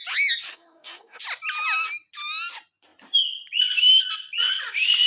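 Indian ringneck parakeets calling: rapid, high-pitched squeaky chatter with quick pitch bends for about three seconds, then harsher, drawn-out screeches through the second half.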